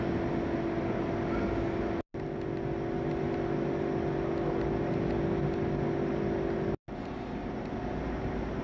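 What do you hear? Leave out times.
Steady subway-station background noise.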